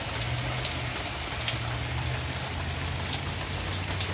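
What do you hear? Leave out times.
Steady rain falling on pavement, lawn and plant leaves, an even hiss with scattered drop ticks.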